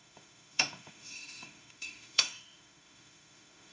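Two sharp metallic clinks about a second and a half apart, the second louder, each with a short high ring, and light handling sounds between: the metal replica sword knocking against its display stand as it is handled.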